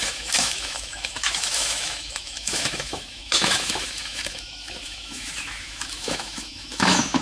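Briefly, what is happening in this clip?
A long-handled hand tool striking and scraping soil among dry leaves and twigs in irregular strokes.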